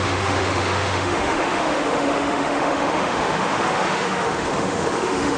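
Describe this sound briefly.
Helicopter hovering close by, its rotor and engine running steadily with a constant low drone.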